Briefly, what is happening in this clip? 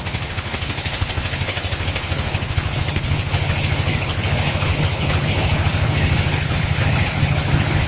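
Band sawmill running, its blade cutting lengthwise through a log: a steady low hum under a hiss.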